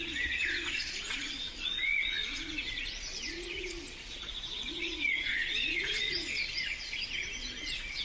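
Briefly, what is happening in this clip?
House sparrows chirping busily in a steady stream of short, high chirps.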